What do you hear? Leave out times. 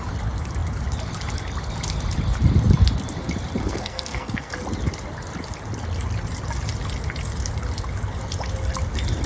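Water trickling steadily in a shallow tiled garden fountain, running over the tiles around its marble pedestal.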